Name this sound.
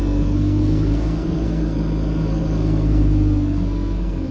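cooling fan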